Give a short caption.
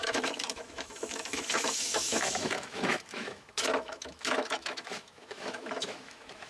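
An old television being broken apart by hand with a tool: irregular runs of knocks, cracks and clinks from its casing and parts.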